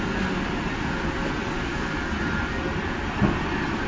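Steady, even background noise, a hiss with a faint steady hum, between stretches of talk; a small soft knock about three and a half seconds in.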